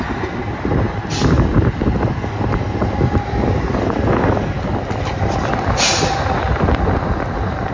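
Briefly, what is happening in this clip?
Exo commuter train's bilevel coaches rolling slowly past, a low rumble with wheel clatter.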